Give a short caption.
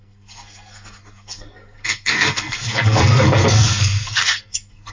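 Cloth work gloves being pulled on and rubbed close by.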